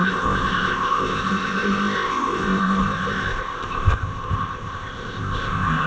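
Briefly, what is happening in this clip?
1979 Arctic Cat Jag 3000 snowmobile's two-stroke engine, heard on board.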